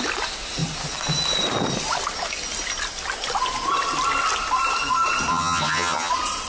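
Rainforest ambience with scattered rustles and clicks and a faint trickle of water. About three and a half seconds in, an animal call holds a steady high tone for about two seconds.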